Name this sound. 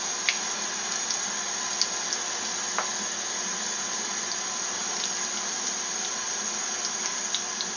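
faucet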